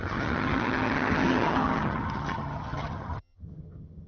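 A car passing along the road: its tyre and engine noise swells to a peak about one and a half seconds in and then fades. Near the end the sound cuts off abruptly, and a quieter open-air background follows.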